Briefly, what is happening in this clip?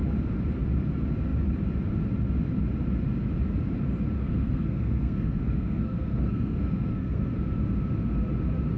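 Steady cabin noise of a jet airliner on its approach: a low rumble of engines and rushing air, with a high engine whine that slowly sinks in pitch.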